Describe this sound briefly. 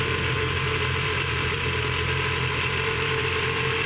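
Small racing engine of a caged open-wheel race car running hard and steady through the laps, its pitch rising and falling only slightly.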